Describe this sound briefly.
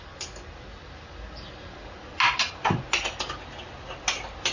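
Light clicks and taps of a small glass spice jar with a metal lid and a small metal measuring spoon being handled while turmeric is measured out.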